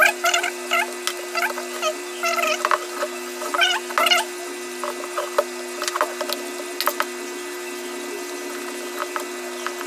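A plastic hair dryer housing and handle are handled and fitted together, giving a few sharp plastic clicks, the loudest about four, six and seven seconds in. A steady low hum runs underneath. Short pitched squeaks or chirps come and go through the first half.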